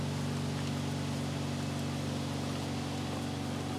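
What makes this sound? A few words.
motor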